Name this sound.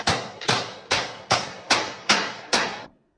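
hammer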